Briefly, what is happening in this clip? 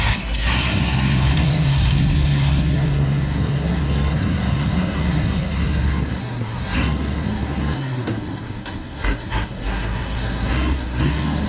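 Brimont TM 325 log skidder's five-cylinder Deutz diesel engine running.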